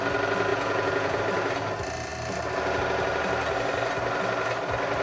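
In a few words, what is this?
drill press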